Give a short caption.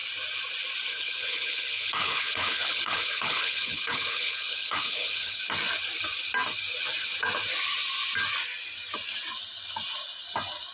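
Squid pieces sizzling as they fry in oil in a nonstick pan.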